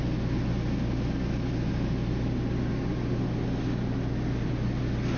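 Steady low electrical hum with a constant fan-like rush from transmitter-site equipment, and a brief click about five seconds in.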